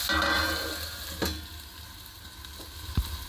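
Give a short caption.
Prawn and ridge gourd curry sizzling in a frying pan, left to cook in its own juices on a low flame.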